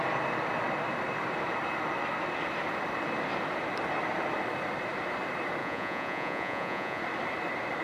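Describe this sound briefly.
Airbus A320 jet engines running at low power, a steady rushing noise with a high whine through it, as the airliner rolls out along the runway after landing.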